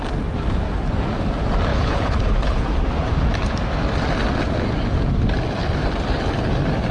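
Busy city-street ambience: steady traffic noise from buses and cars, with a low rumble and a few faint ticks.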